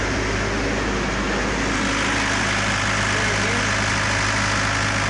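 22 kVA Able diesel generator running loud and steady at constant speed, heard close to its open engine bay, carrying the site's power during a simulated mains outage.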